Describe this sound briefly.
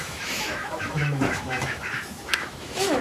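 Chickens clucking quietly.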